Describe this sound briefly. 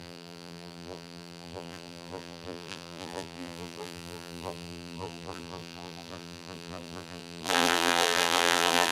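Small wood fire crackling with scattered sharp pops as a civet carcass's fur is singed over the flames.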